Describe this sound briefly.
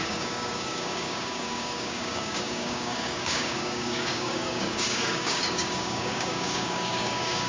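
Hydraulic building-in press for book blocks running in a bindery, a steady machine hum with several constant tones, broken by frequent sharp knocks and clacks as books are handled and the press works.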